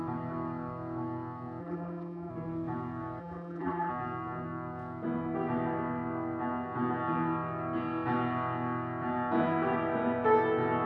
Vodnikova ulica, Ptuj, Slovenija - Sound of broken piano and cars from Fuerstova hiša
Fuerstova hiša is cultural space with many artist involved. There is also one broken piano to play. Sound was recorded on 1.7.2018 with Zoom H1
Ptuj, Slovenia, 1 July 2018